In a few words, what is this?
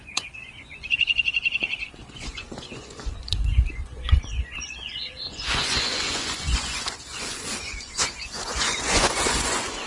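bird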